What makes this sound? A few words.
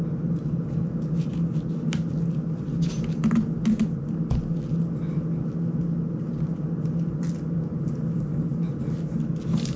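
parts handling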